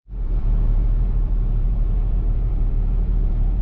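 Semi truck's diesel engine idling, a steady deep rumble heard inside the cab, starting abruptly just after the opening.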